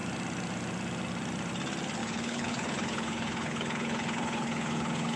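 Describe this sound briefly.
Boat engine running steadily.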